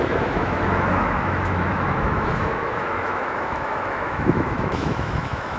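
Steady rushing wind and road noise from a bicycle rolling along tarmac, with a low rumble and one brief knock a little under four and a half seconds in.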